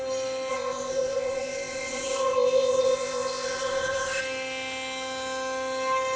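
CNC router spindle running with a steady high whine while cutting wood boards. A lower hum fades in and out twice as the cut goes on.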